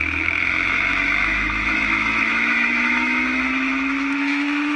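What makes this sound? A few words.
motorcycle engine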